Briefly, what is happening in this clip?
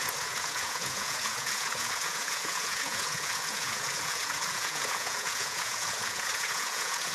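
Peavine Falls, a thin waterfall, splashing steadily onto rock and into a shallow pool.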